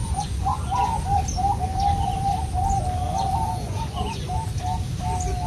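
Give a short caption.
A chorus of many caged zebra doves (perkutut) cooing at once, their notes overlapping into a steady run of coos.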